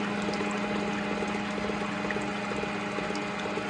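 Electric kitchen mixer motor running steadily with a constant hum, blending the wet dough ingredients of milk, yeast, eggs, sugar and butter.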